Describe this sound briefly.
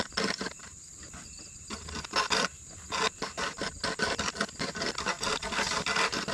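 Irregular scraping and scratching, many short rough strokes, over a steady high-pitched insect drone.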